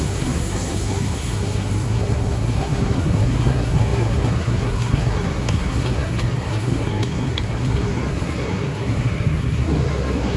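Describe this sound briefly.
Steady low rumble of street traffic.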